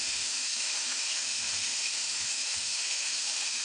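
Pork chops frying in hot grease: a steady sizzling hiss.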